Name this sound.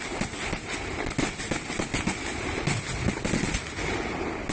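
fireworks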